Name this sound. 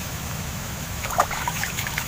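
water splash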